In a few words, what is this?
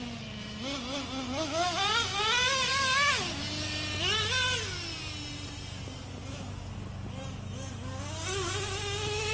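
RC car engine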